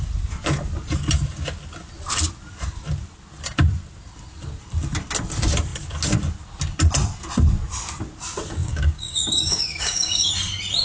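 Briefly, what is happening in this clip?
Scattered clicks and knocks of a rubber air-cleaner hose being worked by hand onto a motorcycle carburettor's intake.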